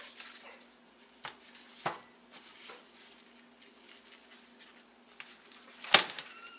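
Microwaved ear of corn shaken by hand to slide the cob out of its husk: dry husk rustling with a few light knocks, then one sharp knock about six seconds in as the cob comes out onto a plastic cutting board.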